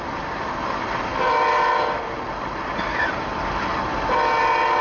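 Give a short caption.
Diesel locomotive air horn sounding a chord.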